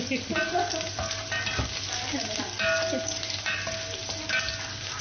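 Julienned strips frying in hot oil in a nonstick pot, sizzling steadily while a spatula stirs and scrapes them. The spatula knocks sharply on the pan twice, the louder knock about three seconds in leaving a short ring.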